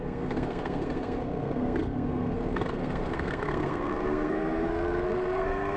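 Kawasaki Ninja sport bike's engine running under the rider, steady at first, then rising in pitch as it accelerates over the last couple of seconds.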